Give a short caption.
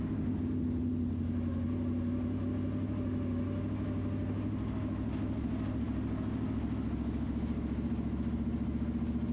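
Engine of a 602 dirt late model, a GM 602 crate V8, heard from inside the car while running at low revs. The engine note is steady and loud, wavering slightly in pitch a few times.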